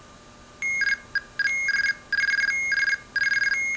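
Arduino blue box playing a stored IMTS mobile-telephone access sequence through a small speaker: a seizure tone and guard tone, then the ANI identifier sent as rapid pulses switching between two high tones at 20 pulses a second, in several short groups. It starts about a second in and stops just before the end.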